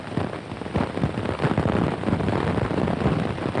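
Dense crackle and hiss of a worn old film soundtrack.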